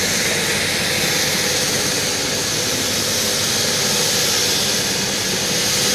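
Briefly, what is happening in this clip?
Helicopter running on the ground, a steady engine and rotor noise.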